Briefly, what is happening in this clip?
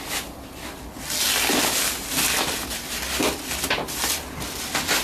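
Clear plastic stretch wrap crinkling and crackling in irregular bursts as it is handled and pulled off a car part.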